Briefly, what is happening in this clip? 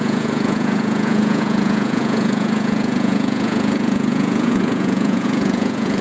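Riding lawn mower's engine running at a steady speed, a constant low hum that holds even.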